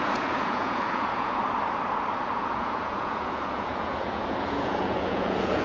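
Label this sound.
traffic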